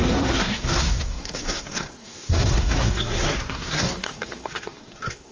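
Shattering crash, with a second heavy crash about two seconds in, followed by scattered small clinks of falling pieces that die away near the end.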